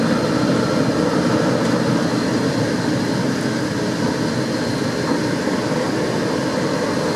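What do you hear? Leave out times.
Madrid suburban electric train heard from inside the carriage, running along the track with a steady rumble of wheels and motors and a thin, high steady whine.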